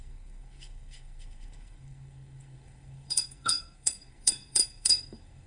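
A paintbrush clinking against the side of a glass rinse jar as it is swished clean: six quick ringing clinks about a third of a second apart.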